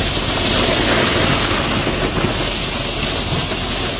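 Green 'railway signal' flare firework burning steadily in a puddle, giving off an even hiss as it throws sparks.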